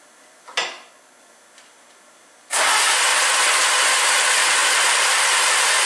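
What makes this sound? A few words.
tractor starter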